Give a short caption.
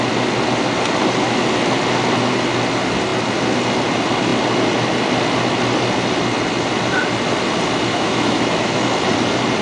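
General Electric rooftop RV air conditioner running with its shroud off, compressor and condenser fan on high after start-up: a steady fan-and-compressor noise with a low hum. A few short high beeps sound now and then over it.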